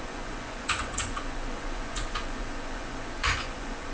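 Computer keyboard being typed on: a handful of separate keystrokes, the loudest about three and a half seconds in.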